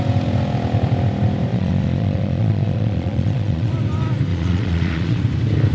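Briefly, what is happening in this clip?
Side-by-side UTV engines running and revving as the machines drive in circles on loose dirt.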